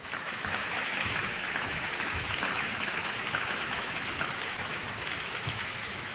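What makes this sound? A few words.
applause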